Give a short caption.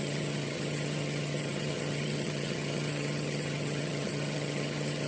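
Small engine of a water pump running steadily at one constant speed while a bored well is flushed of murky water.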